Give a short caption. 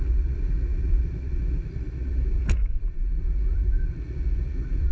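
Low, unsteady rumble of a towed jetski trailer rolling along a road, mixed with wind buffeting on the mounted camera's microphone.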